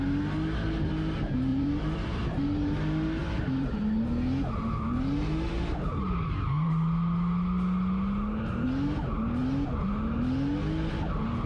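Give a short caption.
Nissan 350Z drift car heard from inside the cockpit. The engine revs up and down over and over.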